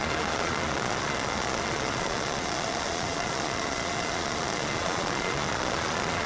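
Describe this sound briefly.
The Easy Star's E-flite Six Series 2700 kV electric motor and propeller make a steady whine under power, heard over a constant hiss.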